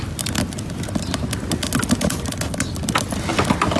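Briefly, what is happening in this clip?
Wood fire crackling in a camping wood stove, with irregular small pops and snaps.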